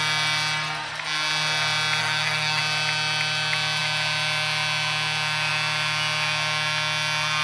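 A loud, steady hum with many overtones, dropping out briefly about a second in.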